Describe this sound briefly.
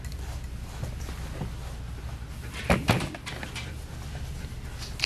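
Knocks and clunks of a large dog shifting its feet and sitting down on a grooming table.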